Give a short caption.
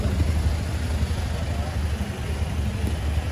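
Steady low rumble of outdoor street background noise, with faint voices in it.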